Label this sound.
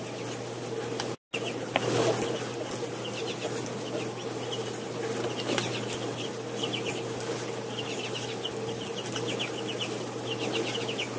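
finch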